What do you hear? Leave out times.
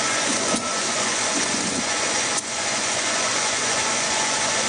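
E-bike drivetrain running on a stand: the motor-driven rear wheel spins with a loose new chain running through the cassette and Shimano rear derailleur, a steady whir with faint tones.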